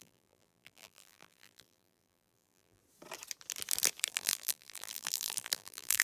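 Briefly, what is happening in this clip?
Foil Pokémon booster pack wrapper being crinkled and torn open by hand: a long stretch of crackling tearing that stops sharply.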